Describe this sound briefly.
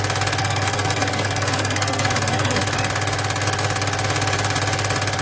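8 mm cine projector running: a steady mechanical whirr and hum with a fast, even flutter.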